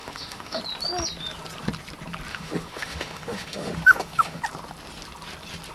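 Four-week-old Rottweiler puppies squeaking and whimpering while they feed. A run of short, high squeaks comes in the first second and a half, and a louder squeak about four seconds in, over faint clicks of chewing and licking.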